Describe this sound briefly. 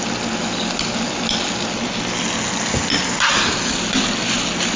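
Raw cubed chicken sizzling in a stainless pan of hot tomato and spice sauce for chicken kadai, while a metal spoon scrapes and clicks against the pan as the chicken is stirred in. The clicks come irregularly.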